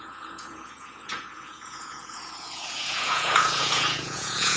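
Engine running, faint at first, then growing louder about three seconds in under a hissing rush.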